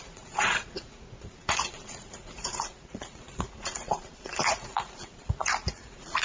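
Person chewing a bite of a steak sub with bell peppers close to the microphone: faint, irregular crunching.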